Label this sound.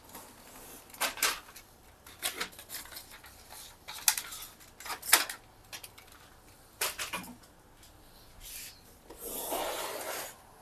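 printer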